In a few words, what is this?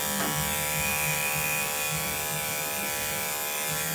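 dog clipper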